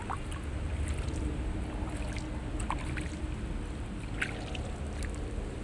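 Low, steady rumble of canal water moving around a wading angler, with a few faint clicks.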